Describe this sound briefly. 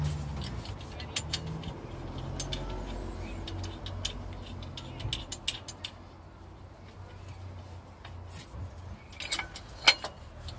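Scattered metallic clicks and clinks of parts being handled in a car's engine bay while fitting the cooling fan and shroud behind the radiator, over a low steady rumble.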